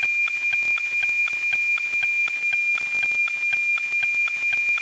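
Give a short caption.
NOAA-19 weather satellite APT signal received on an RTL-SDR and FM-demodulated to audio: a steady high tone with regular rhythmic ticking from the image line sync, mixed with hiss as the satellite rises low over the horizon.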